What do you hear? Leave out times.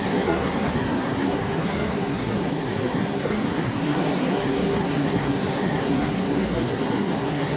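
An Ercoupe's piston engine and propeller run steadily on final approach and the landing rollout, heard from inside the cockpit.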